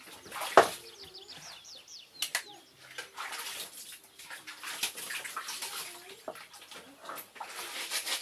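A sharp knock about half a second in, a few brief bird chirps, then a rustling, watery splashing noise that grows louder near the end.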